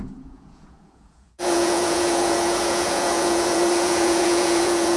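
A click from the switch of a Procarosa sandblasting cabinet. About a second and a half later a steady hiss starts suddenly with a constant hum under it: abrasive blasting inside the cabinet, with its extractor running.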